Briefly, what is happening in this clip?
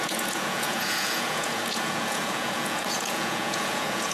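Raw prawns being peeled by hand on a plastic cutting board: wet squishing and scattered small clicks as the shells come away, over a steady background hum.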